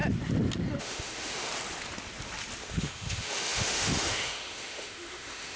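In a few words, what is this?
waves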